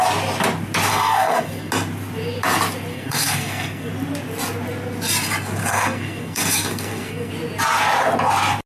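Perforated steel spatula stirring thick milk and vermicelli in a metal kadhai, scraping against the pan's sides and bottom in irregular strokes, with a steady low hum underneath. The sound cuts out abruptly just before the end.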